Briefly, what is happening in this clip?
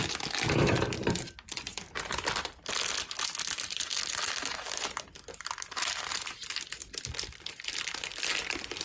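Plastic foil biscuit wrappers crinkling and tearing as packets are torn open and emptied, with a few short thumps along the way.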